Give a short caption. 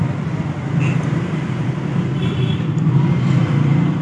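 Steady low mechanical rumble.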